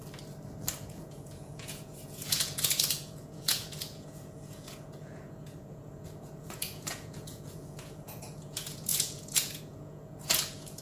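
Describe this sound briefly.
Kitchen knife sawing slices off a freshly baked carrot cake loaf: irregular groups of short scraping strokes as the blade cuts through the crust and crumb, with pauses between slices.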